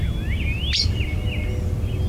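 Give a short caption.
Wild turkey calling.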